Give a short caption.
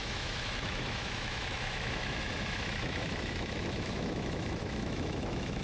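David Brown 780 tractor's 2.7-litre three-cylinder diesel engine running steadily under load while pulling a two-furrow plough through the soil.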